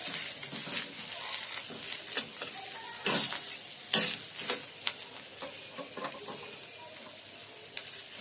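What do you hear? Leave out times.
A metal spoon stirring and scraping a mashed-potato mixture in a hot kadhai, with a steady sizzle of frying and frequent clicks and scrapes of the spoon against the pan.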